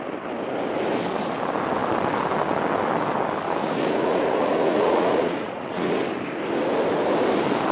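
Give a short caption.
Wind rushing over an action camera's microphone during a fast run down a powder snow slope, swelling and easing as the rider's speed changes.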